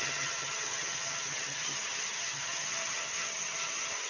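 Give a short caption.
Band saw running and cutting through a thick block of wood: a steady high hiss.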